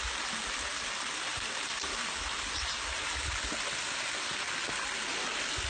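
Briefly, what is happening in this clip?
Waterfall pouring into a rock pool: a steady rush of falling water.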